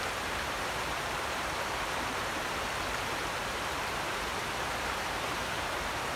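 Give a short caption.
Shallow rocky creek rushing steadily over stones.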